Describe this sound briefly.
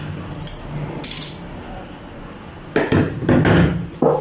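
Plastic cling film pulled off its roll and pressed over a glass mixing bowl: irregular crinkling and rustling, with a few clinks and knocks as the bowl and roll are handled on the counter.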